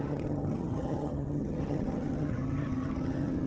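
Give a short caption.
ATV engine running under load on a trail, its pitch rising and falling as the throttle is worked, with frequent rattles and knocks from the bumpy ride.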